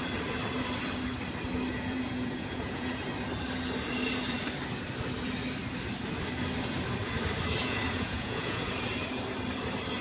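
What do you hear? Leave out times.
Double-stack intermodal freight train of container well cars rolling past at steady speed, with continuous wheel-on-rail noise and a few brighter swells of clatter as trucks pass.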